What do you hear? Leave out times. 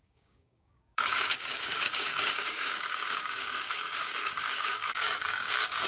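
Manual chain hoist being pulled.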